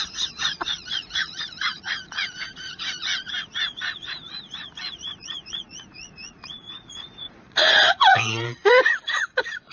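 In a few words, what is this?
laughter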